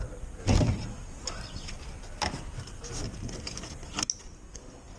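Hand tools clicking and knocking against fasteners and panels under a car: a few sharp knocks with light handling noise between them, the loudest about a second in and others near two and a half and four seconds.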